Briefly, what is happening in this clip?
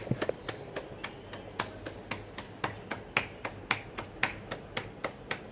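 Palms slapping a stuffed paratha back and forth between the hands to flatten it.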